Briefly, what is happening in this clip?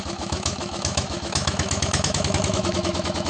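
Peter 16 HP diesel engine running on test with a regular, rapid exhaust beat.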